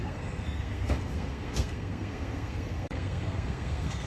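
Steady low rumbling background noise of a busy street food stall, with two short clicks of utensils or containers about one and two seconds in.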